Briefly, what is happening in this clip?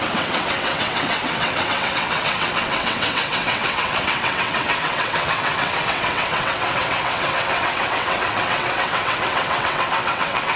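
Narrow-gauge 2-6-2T steam locomotive 12A working up a 1 in 30 grade, its exhaust beating in a quick, even rhythm with steam hiss, along with the clatter of the carriages' wheels on the rails.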